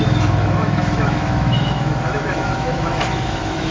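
Steady low rumble of an engine running, with fine rapid pulsing.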